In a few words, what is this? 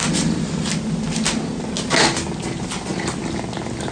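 cat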